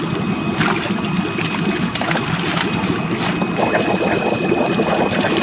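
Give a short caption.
Shallow tank water splashing and sloshing as koi thrash and are scooped up in plastic bags, with many short splashes over a steady trickle of water running into the tank.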